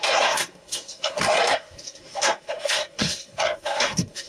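Irregular knocks, taps and scrapes of kitchen prep on a plastic cutting board as a glass bowl of sliced bitter gourd is moved into place, with one longer scrape about a second in.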